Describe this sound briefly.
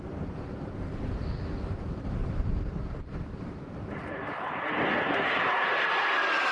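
Military assault boats running fast through rough water, with engine noise and a rush of spray.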